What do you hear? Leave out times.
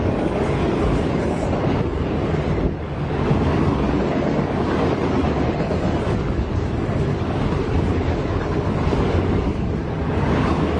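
Canadian Pacific freight train's cars rolling past at close range, a steady rumble with the wheels clattering over the rail joints.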